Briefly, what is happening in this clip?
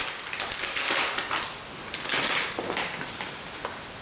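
A small clear plastic bag crinkling and rustling as it is handled, in irregular crackly bursts.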